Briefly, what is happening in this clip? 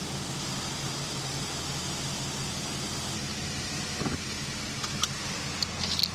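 Automatic car wash jets spraying water onto a car: a steady hiss over a steady low hum.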